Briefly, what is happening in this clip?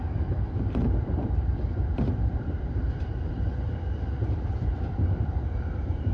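JR E233-series electric train running along the line, heard from inside the train: a steady low rumble of wheels on rail, with a few sharp clicks scattered through it.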